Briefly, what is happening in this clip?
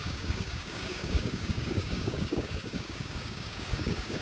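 Steam locomotive and its train rolling slowly into a station: a steady rumble, with wind gusting irregularly on the microphone.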